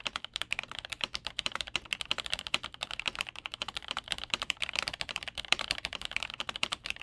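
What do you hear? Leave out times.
Steady fast typing on a Cherry G80-1000 keyboard with lubed Cherry MX Black linear switches and original doubleshot keycaps: a dense run of keystrokes broken by a few brief pauses.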